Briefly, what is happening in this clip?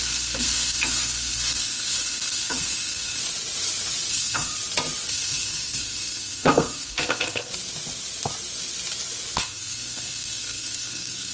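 Onions and vegetables sizzling in oil in a nonstick frying pan, a steady hiss, with a wooden spatula scraping and tapping against the pan in a few short bursts of stirring.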